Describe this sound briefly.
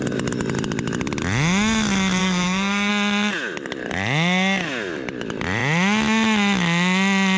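Husqvarna top-handle chainsaw revved in six bursts as it cuts. Each burst rises quickly in pitch, holds steady and drops away.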